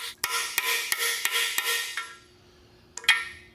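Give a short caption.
Hammer tapping on a socket seated in a new freeze plug (core plug), driving the plug into an engine block.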